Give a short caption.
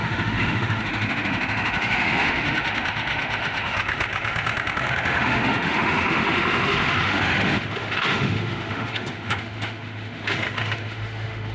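Diesel engines of farm tractors and a crawler excavator running.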